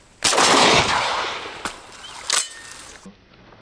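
Shotgun shot at a flying duck about half a second in, its report rolling away over the water for about a second. A second, shorter bang follows about two seconds later.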